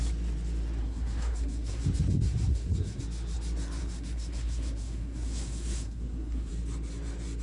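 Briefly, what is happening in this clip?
Graphite pencil shading on paper: soft, repeated rubbing and scratching strokes over a steady low hum.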